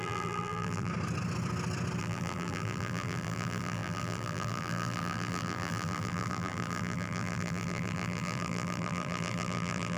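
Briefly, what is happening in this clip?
Diesel locomotive running steadily as it hauls a passenger train past.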